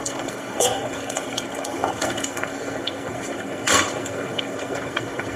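Thick cucumber kootu being tipped from a steel cooking pot into a steel bowl: soft scraping and sliding of the thick stew, with a light metal clink about half a second in and a louder metal knock about three and a half seconds in.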